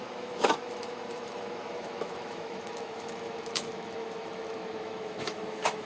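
Cellophane-wrapped chocolates being set by gloved hands onto a tray, giving a few short sharp crinkles and clicks, the loudest about a second in. A faint steady hum runs underneath.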